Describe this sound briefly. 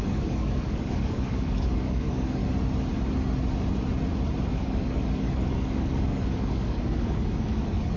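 A 1997 Camaro's 3.8-litre 3800 V6 pulling steadily under acceleration up a hill, heard from inside the cabin. It runs smoothly, without sputter or misfire, now that the bad ignition coil has been replaced.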